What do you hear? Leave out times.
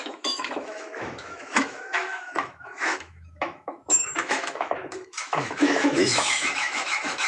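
Hand tools working on a Suzuki Escudo's steering-column bushing to free it.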